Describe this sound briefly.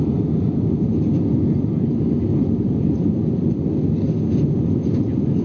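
Airbus A320 cabin noise in the climb after takeoff: the engines and rushing air make a steady, loud, low rumble heard from a window seat inside the cabin.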